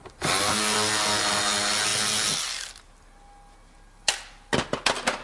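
Power drill running steadily for about two seconds, backing out a bumper fastener. Near the end, a few sharp clicks and knocks.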